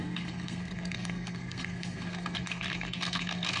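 Paper sachet of baking powder being shaken and flicked over a mixing bowl: a quick run of light taps and paper crinkles, thickest in the second half, over a steady low hum.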